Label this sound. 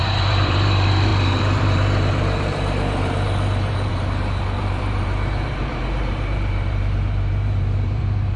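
tractor engine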